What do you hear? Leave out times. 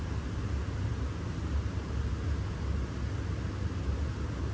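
Steady background hiss with a strong low hum: the ambient noise of an indoor aquarium exhibit.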